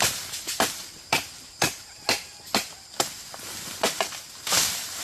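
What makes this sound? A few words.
chopping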